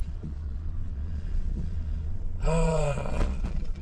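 Steady low rumble of a small car's engine and road noise heard from inside the cabin while driving, with a brief vocal sound from the driver about two and a half seconds in.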